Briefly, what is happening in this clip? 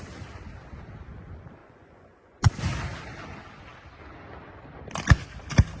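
Aerial fireworks display: an irregular string of sharp bangs from bursting shells, many of them close together.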